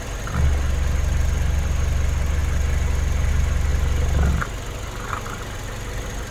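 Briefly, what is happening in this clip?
Hyundai Avante's 1.6-litre LPG DOHC four-cylinder engine idling steadily, heard from over the open engine bay, with a faint high whine.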